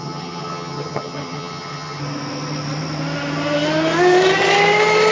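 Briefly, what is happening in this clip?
HPR 135 electric RC speedboat running flat out: its Scorpion 4035 brushless motor on 12S LiPo, spinning a 5-blade stainless 5517 prop, makes a high whine.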